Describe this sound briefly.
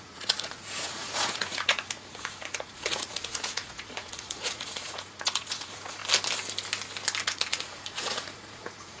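Thin plastic packaging bag crinkling and rustling in gloved hands as it is opened to take out a new oil burner nozzle.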